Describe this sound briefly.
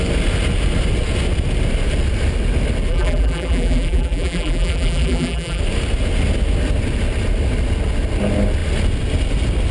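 BMW engine running hard under load, heard from inside the cabin on a track lap, over heavy road and wind noise.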